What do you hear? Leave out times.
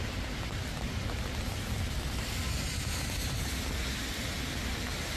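Steady rain falling, with scattered drop ticks over an even hiss and a low rumble underneath.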